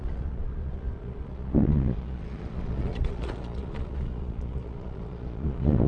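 Wind rushing over the microphone of a camera on a moving bicycle, with a steady low road rumble. Louder gusts come about one and a half seconds in and again near the end, with a few sharp ticks in between.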